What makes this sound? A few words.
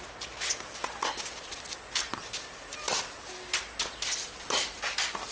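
tennis ball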